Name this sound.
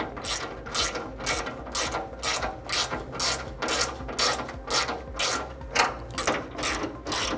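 ratchet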